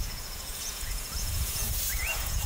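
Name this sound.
elephant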